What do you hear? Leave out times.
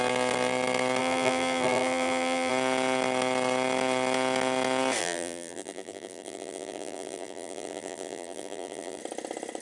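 A 17cc petrol two-stroke model aeroplane engine swinging a propeller on a test stand.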